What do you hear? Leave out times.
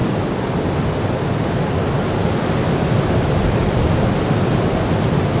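Steady rushing noise of ocean surf breaking along a sandy beach, mixed with wind.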